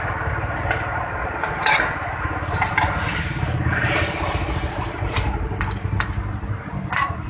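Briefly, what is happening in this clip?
Sauce simmering and bubbling in a metal wok over a charcoal fire, with scattered sharp clinks of a utensil or bowl against the wok.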